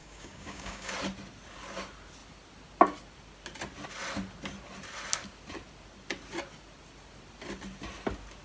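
Carded wool being lifted and pulled off the wire-toothed drum of an electric drum carder with a thin stick: faint scratchy rubbing and tearing with small ticks, and one sharp wooden knock about two and a half seconds in.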